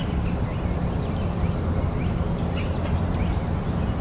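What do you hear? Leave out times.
Scattered faint bird chirps over a steady low rumble of background noise.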